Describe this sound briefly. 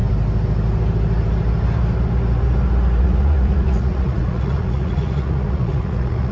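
Bus engine and running gear heard from inside the passenger saloon while the bus drives.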